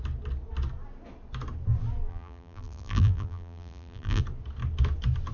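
Computer keyboard being typed on in irregular runs of keystrokes, with louder key strikes about two and a half seconds in and near the end.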